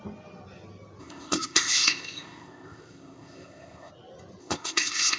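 Metal spoon clinking and scraping against a cooking pot in two short bursts, about one and a half seconds in and again near the end, as spoonfuls of ghee are added. No sizzling.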